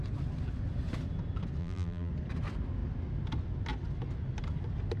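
Busy street-market background noise: a steady low rumble of passing traffic, with scattered short clicks and knocks.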